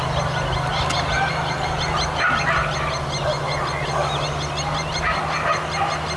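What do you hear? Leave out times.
Geese honking now and then, a few short calls at a time, over a steady low hum.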